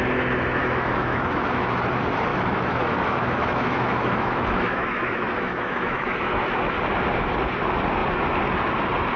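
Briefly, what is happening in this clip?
Emergency vehicle's engine running steadily with a constant drone under a loud rushing noise as it drives through floodwater.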